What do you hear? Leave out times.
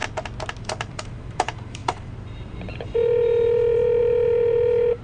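Corded desk telephone being dialled: a run of sharp clicks as the handset is handled and the keys are pressed.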